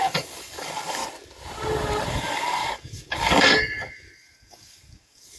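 Handmade wooden box hay baler worked by a long lever: the ram compressing hay with scraping and rubbing of wood and hay, then one loud knock with a short metallic ring about three and a half seconds in.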